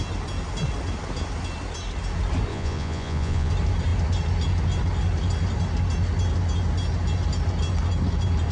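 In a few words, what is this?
freight train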